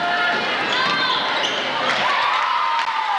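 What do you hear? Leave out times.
A basketball dribbling and bouncing on a hardwood gym floor during game play, with spectators' voices talking and calling out, echoing in a large gymnasium.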